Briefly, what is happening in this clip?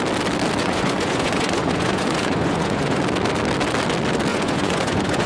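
Baja 272 powerboat running at speed: a steady engine drone and the rush of water, with wind noise on the microphone.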